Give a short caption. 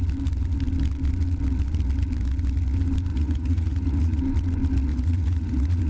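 Steady wind rumble buffeting a handlebar-mounted GoPro Hero 3 on a moving road bike, loud and unbroken, with no let-up, in wet and windy weather.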